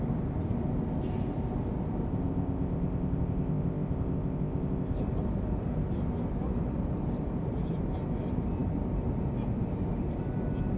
Berlin Wall of Sound, Teltowkanal Factory Noise 080909
Berlin, Germany